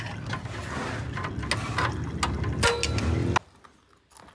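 Metal tools clicking and clinking as a mechanic works on a motorcycle, with several sharp knocks. The sound cuts off suddenly about three and a half seconds in.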